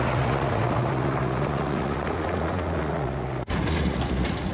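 Car driving on an unpaved road: a steady low engine drone under tyre and road noise. About three and a half seconds in it cuts off abruptly to a rougher rushing noise of tyres and wind with scattered small clicks, the engine drone no longer heard.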